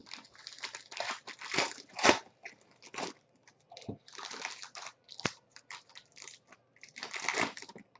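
Foil trading-card pack crinkling and tearing as it is ripped open by hand: a run of crackling rustles with a couple of sharp snaps, the loudest about two seconds in.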